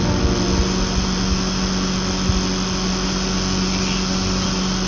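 Steady, low electrical mains hum. About three seconds in, a faint high hiss joins it as the soldering iron melts solder and rosin flux onto an AA battery's terminal, giving off smoke.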